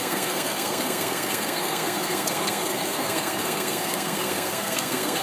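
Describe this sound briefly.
Aquarium air-driven sponge filters bubbling.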